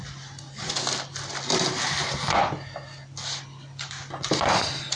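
Scattered knocks, scrapes and rustles of a round cake tin handled with oven gloves, with two sharper knocks about two and a half seconds in and near the end as the tin hits the worktop. A low steady hum runs underneath.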